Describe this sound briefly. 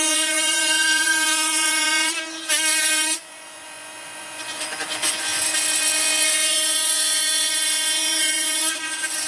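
Makita DTM52 brushless oscillating multi-tool running at full speed, giving a steady high buzzing whine as its blade plunge-cuts into a softwood board.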